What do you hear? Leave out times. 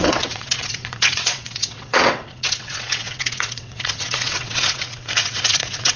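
Plastic packaging crinkling and rustling as ceiling-fan parts and bags of screws are unpacked and handled, with scattered sharp clicks and knocks.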